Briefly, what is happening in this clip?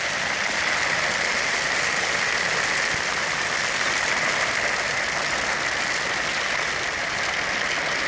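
Industrial vacuum suction line drawing air and roof gravel through the hose, a steady rushing noise that holds at the same level throughout.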